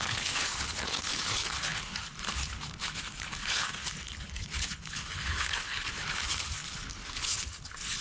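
Dry fallen leaves rustling and crackling in irregular small crunches as gloved hands work through the leaf litter, cutting mushrooms from the forest floor.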